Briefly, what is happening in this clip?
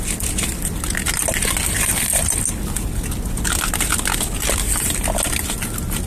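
Raccoons crunching dry kibble.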